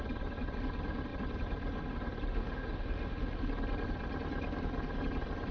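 Small gasoline outboard motor running steadily at low trolling speed.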